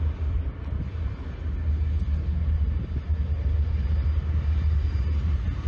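Diesel locomotive approaching along the track, its engine a steady low rumble that grows a little louder from about one and a half seconds in.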